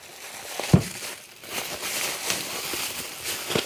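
Plastic packaging, bubble wrap and a clear bag, crinkling as it is pulled off a metal part. There is a sharp thump about a second in and a smaller knock near the end.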